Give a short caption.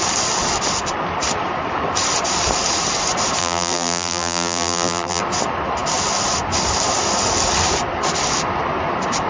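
Heavy rain pouring steadily and splashing into standing water on flooded pavement.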